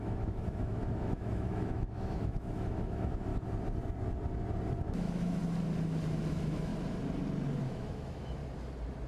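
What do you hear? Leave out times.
Bass boat's outboard motor running under way across the lake, with air rushing past.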